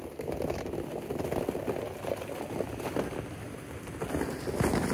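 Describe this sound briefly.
Toyota Tacoma pickup driving slowly through snow and slush, its tyres crunching and splashing in the wet ruts over the engine.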